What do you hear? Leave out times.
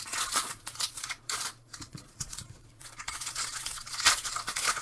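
Foil trading-card pack wrapper being torn and peeled open by hand, crinkling with irregular sharp crackles.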